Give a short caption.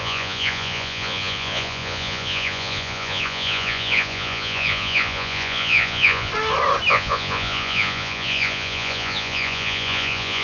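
A flock of young chickens peeping continuously as they feed, with many short, high cheeps falling in pitch and overlapping one another.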